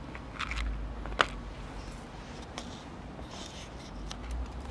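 Small clicks and rattles of a plastic food tray and dry cat kibble being handled and set down, with one sharp click about one and a half seconds in. Softer scattered ticks follow, from cats eating dry kibble.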